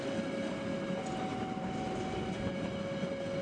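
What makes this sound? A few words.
train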